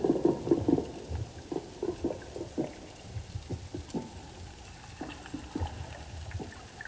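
Underwater recording: an irregular run of short pops and clicks, several a second, fading out about halfway through, over faint low thuds.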